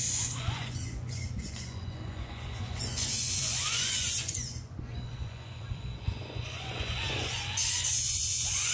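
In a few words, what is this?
servo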